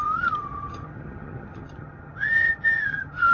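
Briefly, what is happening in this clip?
A man whistling a tune through pursed lips.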